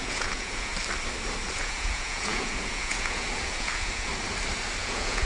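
Footsteps crunching on a gravel and dirt path, about one step every two-thirds of a second, over a steady rush of flowing water.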